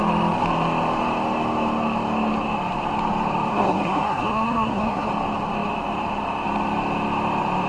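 Ducati Monster 696's air-cooled L-twin engine running steadily under way, its pitch shifting a little with the throttle, with wind and road noise on the bike-mounted camera.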